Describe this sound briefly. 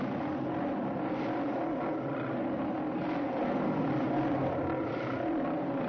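A man in a werewolf mask roaring: one long, loud, steady roar that starts suddenly.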